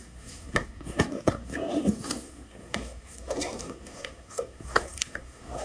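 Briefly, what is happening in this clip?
Handling noise from the molded plastic case of an ECOXGEAR Boulder Bluetooth speaker.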